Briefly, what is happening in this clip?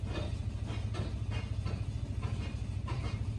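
A steady low mechanical hum with voices in the background.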